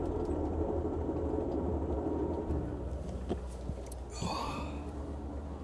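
Passenger train rolling along, heard from inside the carriage: a steady low rumble with faint scattered clicks and rattles, a little quieter after about three seconds. A brief swishing noise about four and a half seconds in.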